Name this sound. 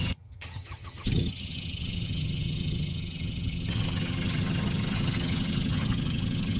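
diesel engine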